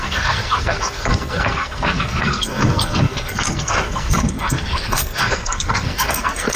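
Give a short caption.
Running footsteps on a trail, an uneven patter of thuds and crunches, with panting breath.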